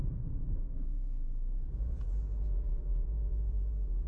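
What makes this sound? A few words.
diesel engine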